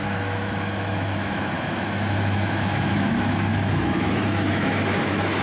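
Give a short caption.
Pacer two-car diesel railcar running along the line, its diesel engine giving a loud, steady drone.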